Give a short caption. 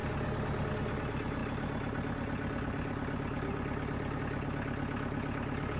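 A motor engine idling steadily with an even, low pulsing rumble.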